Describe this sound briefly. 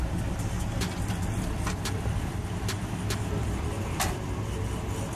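Drag race car's engine idling, a steady low rumble, with a few sharp clicks over it.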